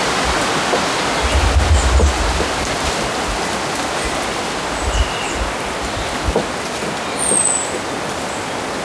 Forest atmosphere with birds in the background
This sound recording i made during a little walk in the forest
ambiance, ambient, Forest